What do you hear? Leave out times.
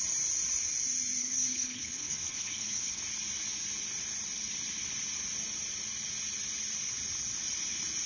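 Richpeace large-format automatic sewing machine running, stitching through a leather panel: a steady high-pitched buzzing hiss.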